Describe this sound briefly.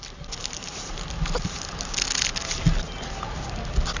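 Plastic instant-noodle wrappers crinkling and tearing in bursts as the packets are opened and handled, over the crackle of a wood campfire.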